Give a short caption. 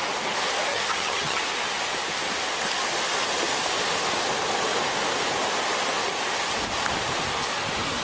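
Surf breaking and washing up a sandy beach: a steady, even rush of waves, with faint voices in the background.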